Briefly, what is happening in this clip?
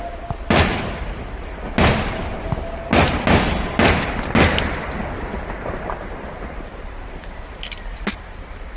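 Distant aerial firework shells bursting: sharp bangs, often in pairs, some trailing off in an echoing rumble.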